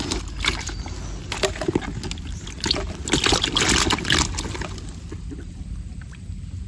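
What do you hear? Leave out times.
Hands handling a mesh fish trap among dry leaves and twigs.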